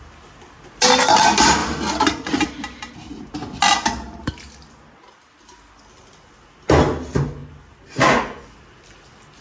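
Cookware clattering as a cooked minced-meat mixture is tipped and scraped from a steel pot into a nonstick wok, a busy run of knocks and scrapes lasting a few seconds from about half a second in. Later come three separate sharp knocks of a utensil against the wok.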